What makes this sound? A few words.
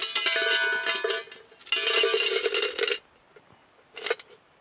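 cooking pot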